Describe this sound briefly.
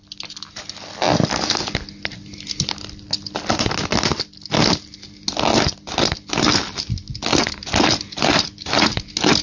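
Clear plastic film and red bubble wrap being torn open and crinkled by hand: a dense, irregular run of sharp crackles and rustles.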